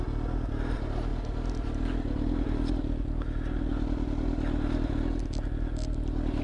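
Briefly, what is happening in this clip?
A 2004 Suzuki GSX-R 600's inline-four engine idling with the bike stopped.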